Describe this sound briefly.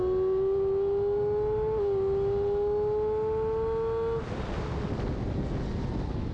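Sport motorcycle engine pulling hard on a race track, its note climbing through the revs and dropping at each gear change.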